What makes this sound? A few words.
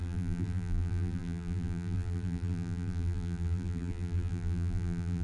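outdoor ambience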